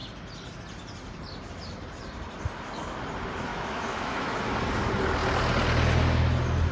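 A motor vehicle approaching and passing close by: engine hum and road noise growing louder over several seconds and peaking near the end. A single sharp click a little under three seconds in.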